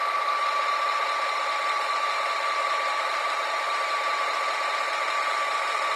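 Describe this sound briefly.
Electric drive motors and plastic gearboxes of radio-controlled model construction vehicles whining steadily, a high even whine with a grinding, ratcheting edge.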